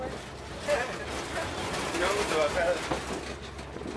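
Engine rumble and road noise of a truck driving on a dirt road, heard from its open bed, with people's voices talking over it.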